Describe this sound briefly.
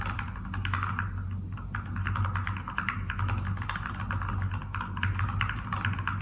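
Fast, continuous typing on a mechanical keyboard with lubed Gateron 35 g linear switches, XDA-profile PBT keycaps and a stacked acrylic case: dense, even key clacks.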